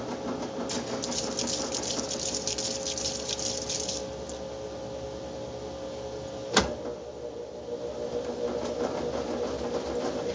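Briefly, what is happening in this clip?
Top-load washing machine spinning its basket of clothes.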